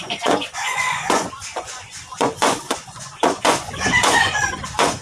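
Hammer striking a galvanized iron sheet, about eight sharp metallic strikes at an uneven pace, some in quick pairs. A rooster crows in the background near the start and again about four seconds in.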